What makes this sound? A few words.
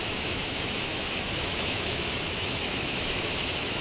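rain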